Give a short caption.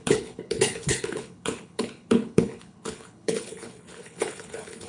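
A fork stirring butter and sugar in a large mixing bowl by hand, clinking and scraping against the bowl in a quick, uneven run of strokes.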